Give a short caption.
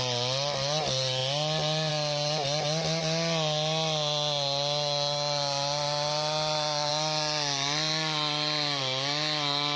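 Chainsaw running at high revs while cutting into a thick tree trunk with a blunt chain.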